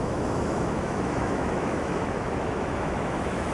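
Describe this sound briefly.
Ocean surf rolling in on a sandy beach: a steady wash of waves.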